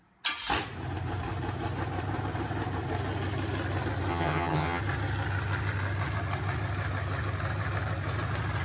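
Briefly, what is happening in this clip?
Blueprint 383 stroker small-block Chevy V8 on an engine run stand, fired through open headers.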